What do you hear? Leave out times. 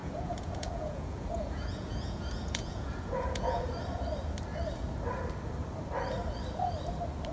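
Birds calling.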